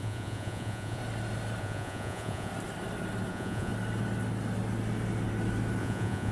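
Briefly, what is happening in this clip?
Range Rover Classic's petrol V8 idling steadily from cold, just after a cold start.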